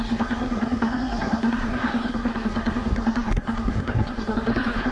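Indistinct voices of people talking, over a steady low hum.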